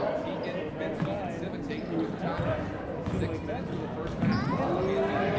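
Basketball being dribbled on a hardwood gym floor, with a crowd of spectators talking throughout.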